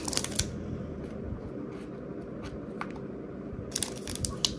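Trading-card pack wrapper crinkling and cards being handled: a burst of crinkling at the start, quieter handling with a faint click in between, and crinkling again from about four seconds in.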